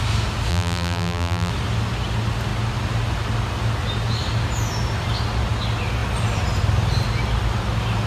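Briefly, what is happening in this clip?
Small birds chirping in short, scattered calls over a steady low hum.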